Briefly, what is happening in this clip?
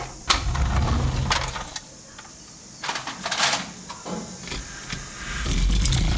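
Plastic toy trucks handled on a tabletop: irregular clicks and clatter of plastic parts.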